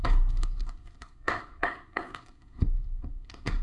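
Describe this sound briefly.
Tarot deck shuffled by hand: quick card strokes and riffles.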